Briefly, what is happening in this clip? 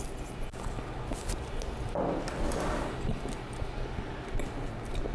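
Close-miked chewing and biting of a soft small bun, with wet mouth clicks and smacks.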